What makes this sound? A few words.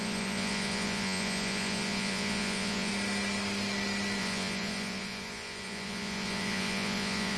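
machining center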